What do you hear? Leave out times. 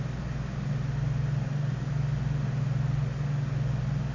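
Steady low hum over faint even background noise, with no distinct events.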